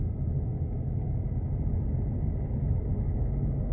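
Steady low rumble of a car in motion: road and engine noise.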